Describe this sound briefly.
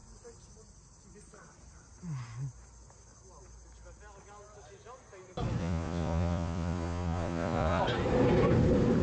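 Wind rushing over an action camera's microphone, with a low rumble underneath.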